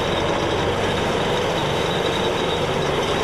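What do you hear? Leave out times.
Ditch Witch HT150 crawler tractor's engine running under load while its vibratory plow blade shakes through the soil, laying conduit.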